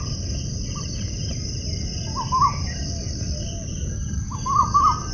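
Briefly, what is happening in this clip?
Birds calling.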